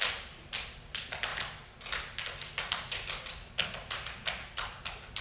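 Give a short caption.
Group body percussion.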